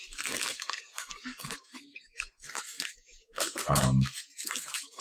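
Crunchy corn-shaped chocolate snacks being chewed: a run of irregular crisp crunches, with a short hum about four seconds in.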